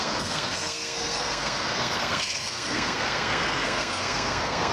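Road traffic noise as an articulated fuel tanker truck drives past: a steady rush of tyres and engine, swelling slightly about halfway through.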